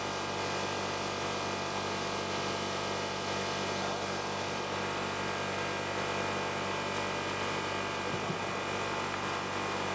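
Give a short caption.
Blown film plant running: a steady mechanical hum of motors and rollers with several constant tones over a noisy hiss.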